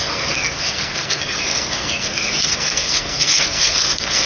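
Soft rustling and creasing of leather as a small sewn buckskin pouch is worked right side out by hand, with a few louder handling noises and a sharp tick in the second half. Faint bird chirps sound in the background.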